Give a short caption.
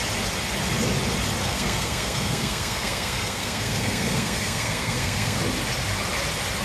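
Steady splashing of water falling from a koi pond's filter outlet into the pond.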